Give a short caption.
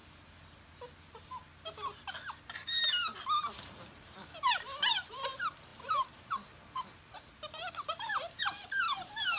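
A litter of seven-week-old puppies whimpering and whining, many short high-pitched cries overlapping.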